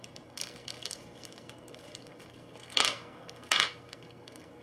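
Small plastic zip bag of screws being handled and opened to take the screws out: light ticks and rustles, then three short, sharp crinkles of plastic, two close together about halfway through and one near the end.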